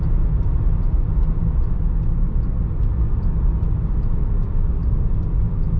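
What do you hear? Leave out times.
A 2012 Volkswagen T5 van's 2.0 TDI four-cylinder diesel (84 hp) driving on the road, a steady low rumble of engine and tyres heard from the driver's seat.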